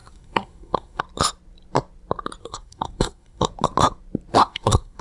Sound effects > Human sounds and actions
A choking, gurgling sound as if one is being squeezed by the throat.